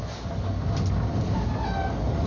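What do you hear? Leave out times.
Amtrak passenger train heard from inside the coach.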